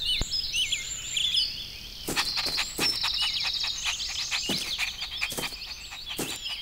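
Soft nature ambience of small birds chirping and twittering, with a short buzzing trill about two seconds in.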